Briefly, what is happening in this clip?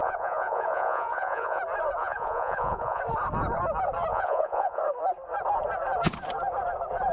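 A flock of geese honking continuously, many overlapping calls.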